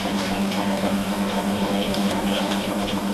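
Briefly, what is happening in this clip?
Computer mouse clicking again and again in quick, irregular ticks, over a steady low hum.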